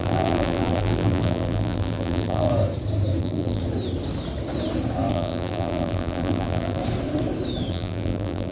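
Domestic pigeons cooing, short low coos every second or two, over a steady low background hum.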